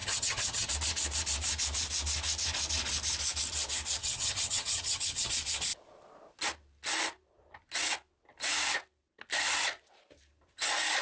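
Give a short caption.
A strip of abrasive cloth pulled rapidly back and forth over a wooden knife handle: fast, even rubbing strokes. These break off into several separate strokes with short silences between them.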